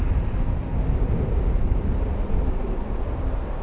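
Boeing 777 jet airliner's engines rumbling, mixed with wind buffeting the microphone.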